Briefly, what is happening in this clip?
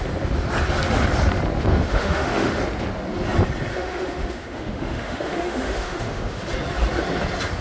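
CSX double-stack container train rolling past below: a steady rumble of the cars with irregular clacks and clanks of wheels over the rail joints.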